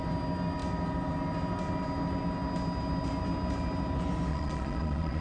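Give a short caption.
Helicopter engine and rotor running steadily, heard from inside the cabin: a low roar with a steady high whine over it.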